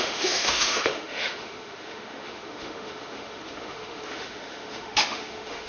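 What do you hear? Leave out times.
Dry onion skin being peeled and scraped off a large onion with a small knife.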